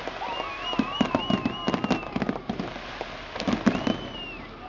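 Fireworks bursting in rapid crackling clusters of sharp bangs, about a second in and again near four seconds, dying down near the end.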